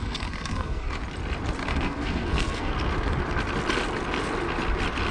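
Zero 10X electric scooter and its trailer rattling and knocking over a potholed gravel road, under a steady low rumble of riding.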